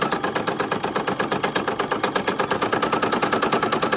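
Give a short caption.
Home embroidery machine stitching out a design at speed: a steady, rapid, even rattle of needle strokes that runs without a break.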